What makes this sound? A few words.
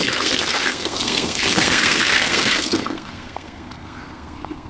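water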